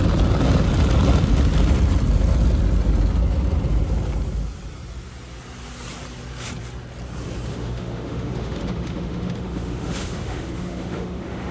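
Spray jets of a PDQ Tandem Surfline touchless car wash blasting water against the car, heard from inside the car. Loud and steady, the spray cuts off about four and a half seconds in, leaving a quieter steady hum.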